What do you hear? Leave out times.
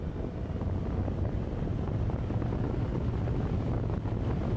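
Motorcycle riding at road speed: wind buffeting the microphone over the engine running steadily.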